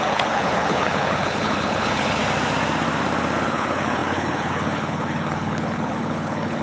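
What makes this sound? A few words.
vehicle engine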